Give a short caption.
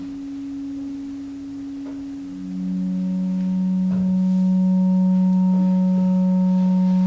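Long held pure tones.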